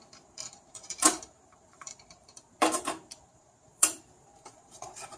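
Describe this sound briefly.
Clatter and knocks of parts being handled on a stainless-steel espresso machine.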